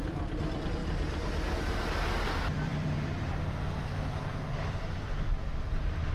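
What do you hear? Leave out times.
Low, steady engine rumble of a pickup truck rolling slowly, heard from inside the cab, with short bits of voices now and then.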